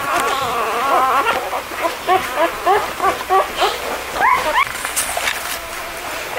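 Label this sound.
puppy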